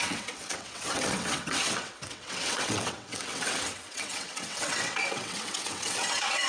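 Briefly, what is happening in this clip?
A hand rummaging through a cardboard carton of electrical scrap. Plastic sheeting rustles while cables and small metal and plastic parts clatter and clink in irregular bursts.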